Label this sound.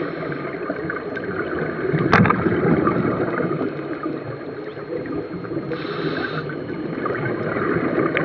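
scuba regulator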